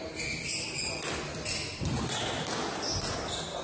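A squash rally: the ball is struck by rackets and smacks off the court walls in a string of sharp knocks. The players' shoes give short, high squeaks on the wooden floor.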